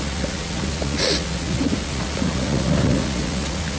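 Soft handling sounds and a brief hiss about a second in, over a steady low hum, as the priest handles the items on the side table.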